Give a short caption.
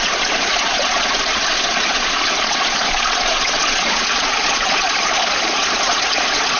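Humidifier bubbling: a steady trickle of water with many small pops.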